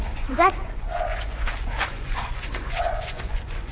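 Light footsteps of a person and a German Shepherd walking on a dirt track: a series of short steps. A brief faint rising vocal sound comes about half a second in.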